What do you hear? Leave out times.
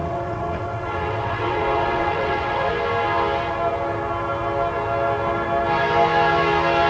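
Nathan K5LA five-chime locomotive air horn, a Holden double-tagged casting, sounding one long steady chord that grows louder as it is held.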